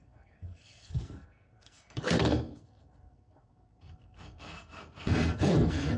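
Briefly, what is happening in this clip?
Hand saws cutting through a slice of log: runs of quick back-and-forth strokes from a backsaw in a plastic mitre box, and later a coping saw.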